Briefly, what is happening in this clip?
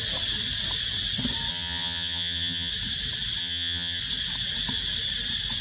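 Steady, high-pitched insect chorus, with a few faint short squeaks and clicks over it.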